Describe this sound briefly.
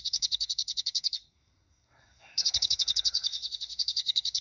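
Cililin (crested jay) singing in repeated bouts of fast, high rattling trills.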